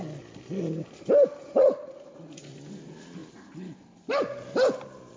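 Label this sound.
dog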